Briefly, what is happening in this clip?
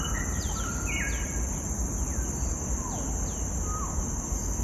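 Forest birds singing short whistled notes in scattered phrases.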